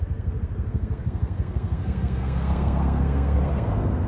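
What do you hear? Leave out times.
A vehicle engine idling steadily.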